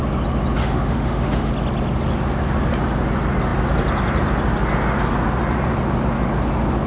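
Diesel locomotive engine running with a steady low drone as the locomotive moves slowly through the yard.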